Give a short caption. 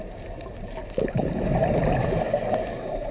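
Aquarium water bubbling and gurgling from an air stone.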